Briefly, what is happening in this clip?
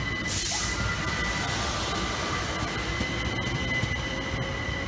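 Class 377 Electrostar electric train running slowly past along the platform.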